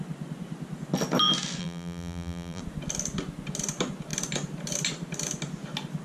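Metal parts of a tricycle tilting kit being handled: a sharp metallic clank with a short ring about a second in, then a series of lighter clicks and rattles.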